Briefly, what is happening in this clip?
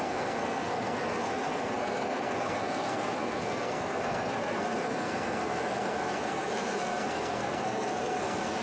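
Concrete pole centrifugal spinning machine running: steel pole moulds turning on their drive wheels, a loud, steady mechanical din with a strong midrange hum.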